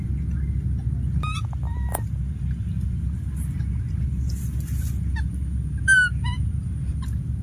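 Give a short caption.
Short, high-pitched chirping animal calls, a few at a time and scattered, over a steady low rumble.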